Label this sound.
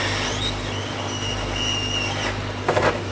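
hot air gun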